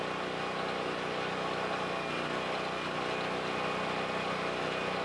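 Generac GP3250 portable generator's single-cylinder engine running steadily at an even speed, still warming up on partial choke.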